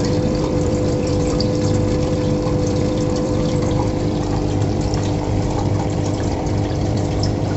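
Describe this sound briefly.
Aquarium filter pump running with a steady hum, water trickling and splashing into the tank.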